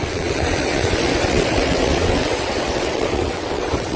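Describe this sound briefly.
Small sea waves breaking and washing up the sandy shore in a steady rush of surf, with wind rumbling on the microphone.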